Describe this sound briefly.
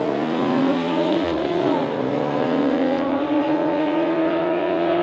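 Street-race cars at full throttle.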